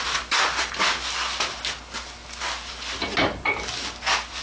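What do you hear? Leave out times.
Hand tools working a flat steel bar clamped in a vise.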